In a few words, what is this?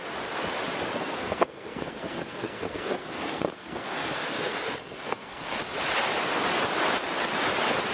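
sea waves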